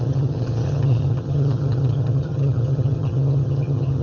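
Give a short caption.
Aquarium filter running: a steady low hum with water trickling and dripping into the tank.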